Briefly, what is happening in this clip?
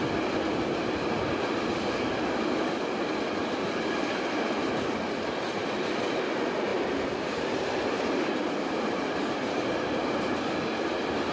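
A train running past at a steady level, its running noise overlaid by thin, steady high tones.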